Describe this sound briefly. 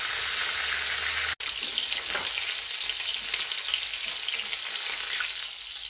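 Food frying in hot oil in a pan, a steady sizzle with crackles.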